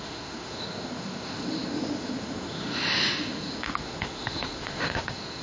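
Golden-headed lion tamarins calling: a brief buzzy call about two and a half seconds in, then a quick run of about eight sharp, high chirps over a second and a half.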